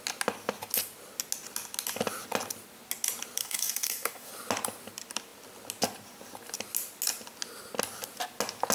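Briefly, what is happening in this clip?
Irregular small clicks, taps and scrapes of hand tools and metal parts being handled on a wooden workbench: an Allen key, screws and the chainsaw bracket being fitted to a cordless angle grinder.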